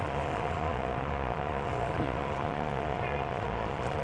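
Steady interior hum of a stationary EMU500-series commuter train car with its doors open, carrying a faint steady whine from the onboard equipment.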